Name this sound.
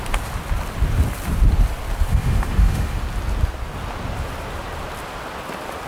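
chime music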